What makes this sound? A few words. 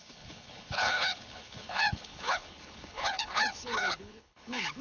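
goose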